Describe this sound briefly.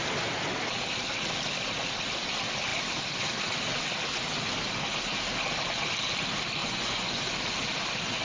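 Heavy hail pelting down onto pavement and grass.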